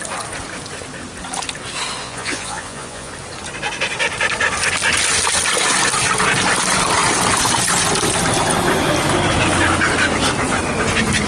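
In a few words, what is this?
dog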